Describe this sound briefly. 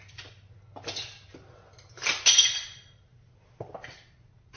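Chrysler 300B scale model car being crushed under a platform high heel on a concrete floor: about five cracking crunches with clinking of loose metal and plastic pieces.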